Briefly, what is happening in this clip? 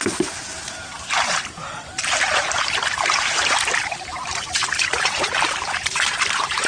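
Hands splashing and sloshing in shallow muddy water, groping through the mud for fish.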